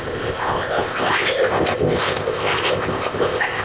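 Wind buffeting the microphone over choppy water, with a short sharp knock about two seconds in.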